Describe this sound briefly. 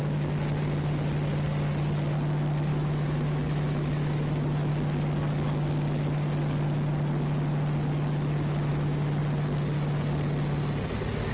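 Turbocharged Diamond T rat-rod truck cruising at road speed, heard inside the cab: a loud, steady engine drone with one strong low hum under road noise.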